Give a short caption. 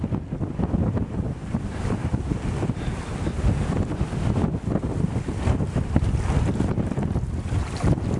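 Wind buffeting the microphone: a loud, continuous low rumble broken by frequent short knocks.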